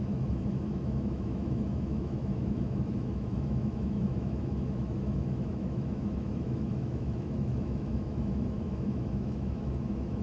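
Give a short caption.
Steady cabin hum of an Embraer E190-E2 taxiing with its Pratt & Whitney geared turbofan engines at idle, heard from inside the passenger cabin.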